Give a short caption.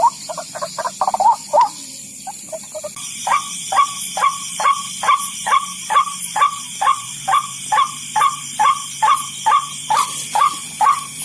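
White-breasted waterhen calls.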